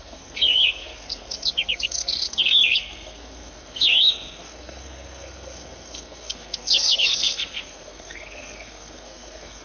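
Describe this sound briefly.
Small songbirds singing.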